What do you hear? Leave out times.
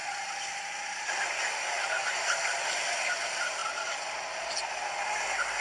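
Several go-kart engines running as the karts lap the track, with wavering engine notes.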